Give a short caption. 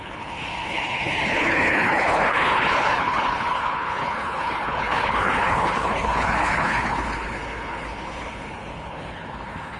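Cars passing on a two-lane road.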